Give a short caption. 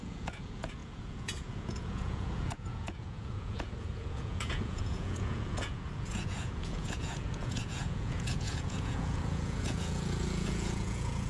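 Cleaver chopping grilled pork.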